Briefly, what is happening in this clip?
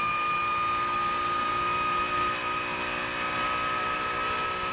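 Porsche 991 GT3 Cup race car's flat-six engine at full throttle, heard from inside the cockpit.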